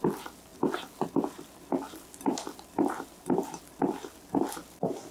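Spatula folding meringue into a thick yogurt and egg-yolk batter in a glass bowl. Soft wet squelching strokes come about twice a second, each a cut-and-scoop pass made so the meringue is not crushed.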